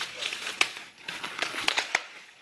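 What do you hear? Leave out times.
A plastic poly mailer being torn and pulled open by hand, its plastic crinkling and crackling irregularly with a few sharper snaps. It is a struggle to open: scissors are needed.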